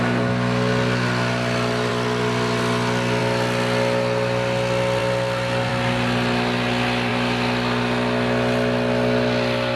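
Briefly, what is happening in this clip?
Stihl backpack leaf blower engine running steadily at high throttle, blowing snow.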